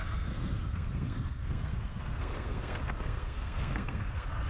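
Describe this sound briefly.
Wind rushing over an action camera's microphone on a fast downhill mountain-bike run, with the tyres rolling over loose dirt and the bike rattling over bumps.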